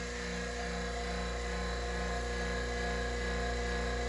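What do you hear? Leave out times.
Electric vacuum pump running steadily, a motor hum with a light regular pulsing, as it pulls the air out of a bell jar to lower the pressure.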